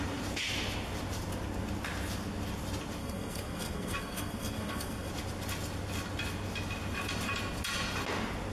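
Light metallic clinks and rattling as the top mount of a Peugeot 5008 strut is seated on the coil spring and turned by hand to line up its tab, with a sharper click about seven and a half seconds in.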